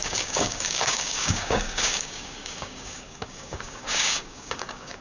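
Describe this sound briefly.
Packaging of a football trading-card box being torn open and crumpled by hand.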